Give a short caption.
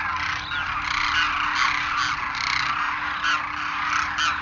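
A large flock of demoiselle cranes calling as they take off and fly: a dense, unbroken chorus of many overlapping calls.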